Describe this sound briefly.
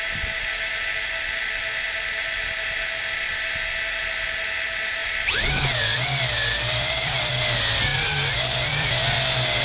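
Quadcopter drone's electric motors and propellers whining steadily at idle, heard from the drone's own camera.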